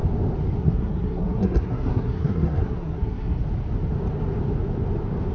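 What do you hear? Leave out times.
Steady road and tyre noise inside the cabin of a Tesla electric car cruising at about 70 mph, a low, even rumble with no engine note.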